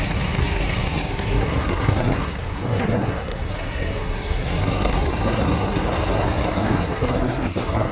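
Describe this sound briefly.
Racing kart engine running hard at speed, heard from on board the kart, with a few brief dips as it comes off the throttle.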